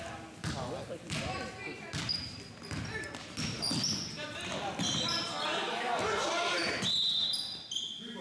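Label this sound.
basketball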